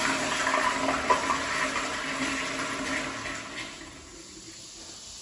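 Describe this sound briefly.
Kohler Kingston 1.28-gallon wall-hung toilet flushing through a flushometer valve.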